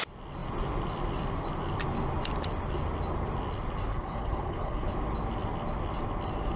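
A short burst of static-like hiss, then steady road and engine noise of a car at highway speed, heard from inside the cabin through a dashcam, with a few faint clicks about one and a half to two and a half seconds in.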